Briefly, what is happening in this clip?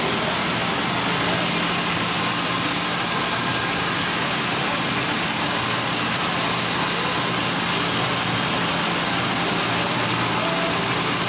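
Abplanalp TFG through-feed wet belt grinder running steadily, its coolant-soaked abrasive belt carrying large aircraft brake pads under the grinding head. A steady low hum under an even hiss, with no change in level.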